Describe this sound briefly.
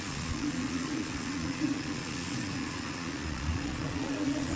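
SEBO Felix upright vacuum cleaner running on full suction with its roller brush off, pushed over a hard tile floor, with a steady hum.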